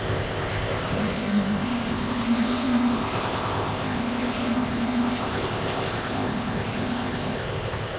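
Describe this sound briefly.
Volvo L60H wheel loader's diesel engine working while it loads snow, its note rising and falling as it revs.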